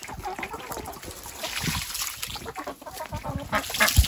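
Chickens clucking in a backyard run, with a single loud thump about four seconds in as a plastic poultry waterer is handled.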